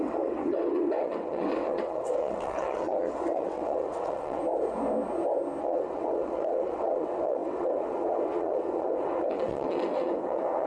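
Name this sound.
fetal Doppler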